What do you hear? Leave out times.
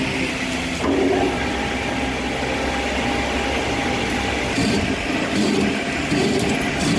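Centre lathe running while a hydraulic cylinder barrel is machined to cut out its welds: steady machine hum and cutting noise.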